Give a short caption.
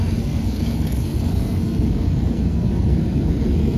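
A pack of box-stock dirt-track go-karts with Predator 212 single-cylinder engines running laps, their engine drone swelling and fading as they pass and go round the track.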